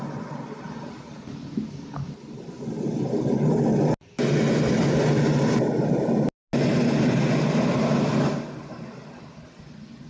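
A low, steady rumbling noise that swells, breaks off abruptly twice, and fades away near the end.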